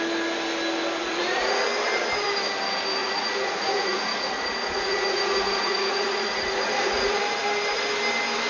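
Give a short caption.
Oreck XL2 upright vacuum cleaner running steadily on hard floors.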